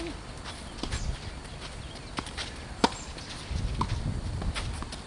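Tennis ball struck by rackets during a doubles rally: a few sharp, short pops, the loudest about three seconds in, with shoes scuffing on the hard court.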